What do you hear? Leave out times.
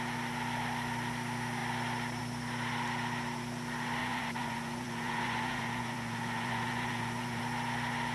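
A steady, unchanging mechanical drone: a constant low hum with fainter higher whirring bands, like an engine or motor running evenly.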